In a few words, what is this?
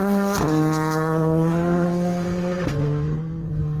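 rally car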